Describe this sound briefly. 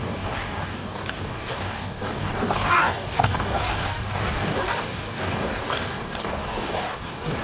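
Dragon boat paddling.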